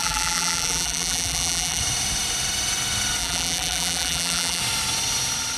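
Cordless drill running at a steady speed, a high, even motor whine, driving a paddle mixer that stirs two-component primer in a paint can. The sound gets quieter near the end.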